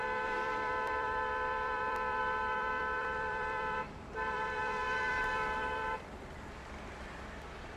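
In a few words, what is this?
vehicle horn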